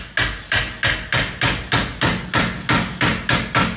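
Hammer striking a torch-heated, red-hot steel bar clamped on a steel table to bend it: a steady run of sharp metallic blows, about three a second, each with a short ring.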